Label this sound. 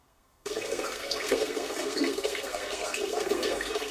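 tap water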